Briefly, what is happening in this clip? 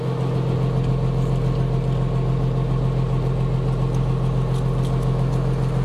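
A fire engine's warning horn sounding in three long, steady low-pitched blasts that each cut off abruptly, over the sound of the truck's engine running.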